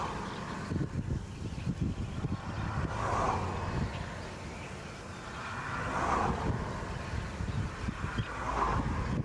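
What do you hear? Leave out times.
Road traffic.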